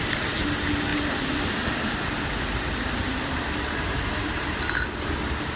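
Steady background hiss, with one sharp metallic clink about five seconds in as the steel differential parts (washers, clutch plates, gears) are handled.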